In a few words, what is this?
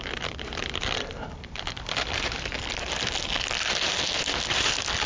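paper wrapper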